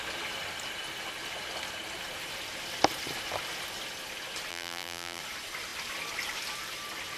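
Steady rush of water filling the second sump of a 20-inch Big Blue whole-house filter housing under line pressure after the inlet valve is opened. A single sharp click sounds a little past halfway, followed by a fainter one.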